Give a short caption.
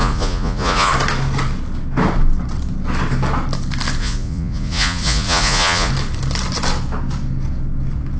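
Hockey card boxes and packs being opened by hand: wrappers and packaging tearing and crinkling in irregular bursts, with a few sharp knocks of cardboard being handled.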